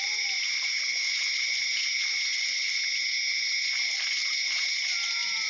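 A steady high-pitched drone of two or three unchanging tones, with a few short animal calls that glide up and down near the start and again near the end.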